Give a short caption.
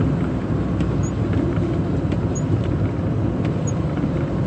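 Car driving on a wet road in the rain, heard from inside the cabin: a steady rumble of engine and tyres.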